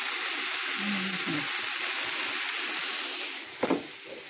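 Tomato-and-spice masala sizzling in a frying pan as it is stirred with a wooden spoon, a steady frying hiss. A little past three and a half seconds the sizzle drops away sharply, with a single sharp knock just after.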